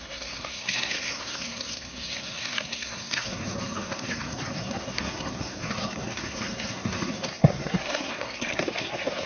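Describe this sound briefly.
Running, trickling water, its level jumping abruptly several times.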